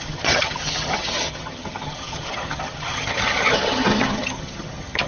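A bamboo gate being handled and pushed open: knocks and rattles of bamboo poles, a short creak about three and a half seconds in, and a couple of knocks near the end.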